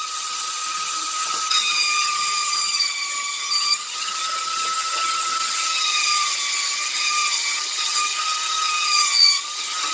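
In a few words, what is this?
power tool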